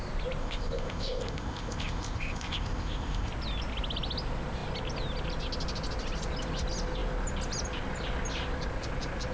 birds went crazy this morning, some of them Ive never heard before.
Poznan, Poland